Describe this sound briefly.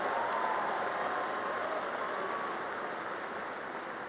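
Large audience applauding in response to a joke.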